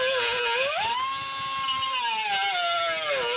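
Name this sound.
cutoff tool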